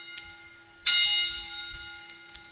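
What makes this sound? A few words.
altar bell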